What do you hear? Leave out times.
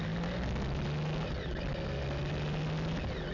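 Motorcycle engine running while riding through traffic, its pitch rising and falling with throttle and gear changes.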